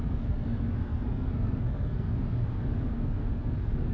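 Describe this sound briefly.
Steady road and engine noise inside the cabin of a Suzuki Hustler kei car driving through a long road tunnel: an even, low rumble with no change in pitch.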